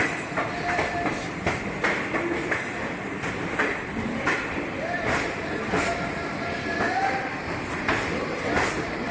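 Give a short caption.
Jhelum Express passenger train rolling slowly through a station, heard from aboard: a steady rumble with irregular clicks of the wheels over rail joints and points. Voices from the platform come and go over it.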